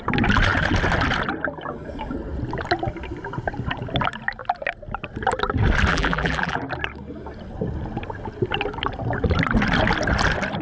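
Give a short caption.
Scuba regulator breathing heard underwater.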